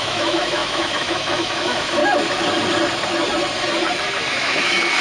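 MakerBot 3D printer's stepper motors running as the print head moves: short stretches of whine that step up and down in pitch, repeating every second or so, over the steady rush of its cooling fans.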